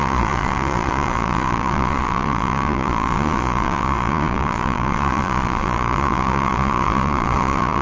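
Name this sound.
train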